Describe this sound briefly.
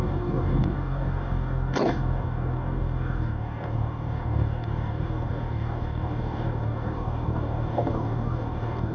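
Kawasaki ZZR1400's inline-four engine running steadily at low revs as the motorcycle rolls slowly to a stop.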